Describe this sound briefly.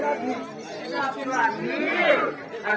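Speech: performers' voices talking.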